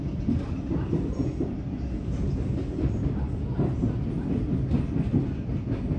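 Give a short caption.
Inside an EDI Comeng electric train running at speed, with a steady rumble of wheels on rail, a constant hum from the traction motors, and repeated clicks and clacks as the wheels cross joints and points.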